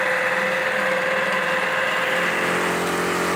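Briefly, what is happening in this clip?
Boat outboard motor running under way.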